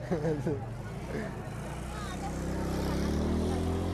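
A motor vehicle approaching along the street, its engine note rising in pitch and growing louder through the second half.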